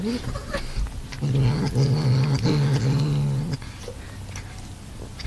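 Domestic cat growling low over a piece of cheese as it eats, a food-guarding growl. It comes in three spells: a short one at the start, a long one of about two seconds from about a second in, and another starting near the end.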